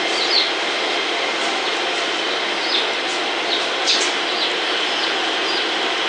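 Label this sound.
bird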